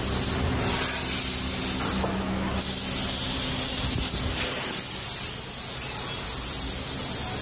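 Compressed-air spray gun hissing steadily as it sprays paint onto a brake caliper, the hiss swelling louder about two and a half seconds in.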